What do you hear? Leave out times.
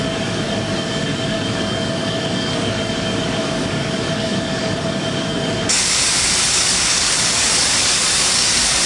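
Steady jet-engine drone in the cargo hold of a C-17 Globemaster III, with a low rumble and a steady whine.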